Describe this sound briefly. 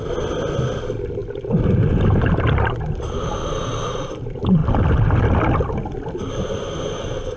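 Scuba diver breathing through a regulator underwater: a hissing inhale.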